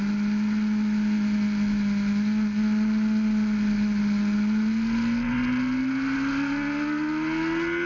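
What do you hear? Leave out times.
Honda CBR600RR's inline-four engine running hard, heard onboard with wind rush on the microphone.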